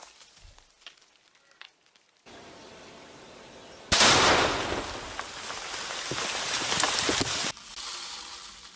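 A Tannerite charge detonating in a beaver dam about three and a half seconds in: one sharp, very loud blast, then mud, water and debris raining down with crackling patter for about three seconds until it cuts off. Before it, scattered pattering of debris still falling from an earlier blast.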